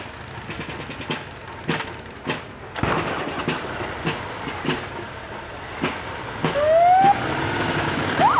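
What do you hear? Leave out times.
Parade sounds: a marching drum beats steadily all through.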